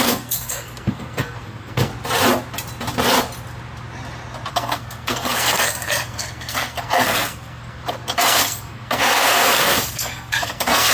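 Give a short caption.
Small loose metal scrap and screws being gathered up by hand from the floor.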